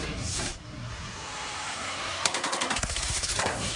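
Automatic rifle fire: a rapid burst of shots begins about two and a half seconds in and runs on to near the end, over a low rumble.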